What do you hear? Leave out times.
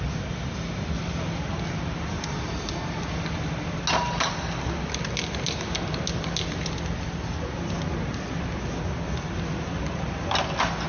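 Aerosol spray-paint cans hissing in short bursts, with three clusters of sharp clicks and clatter as the metal cans are handled. A steady low hum runs underneath.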